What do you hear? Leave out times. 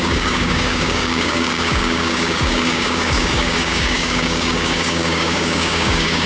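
Light helicopter with a two-bladed main rotor running on the ground, rotor turning.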